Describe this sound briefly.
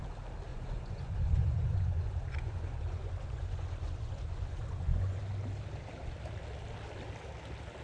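Creek water running steadily.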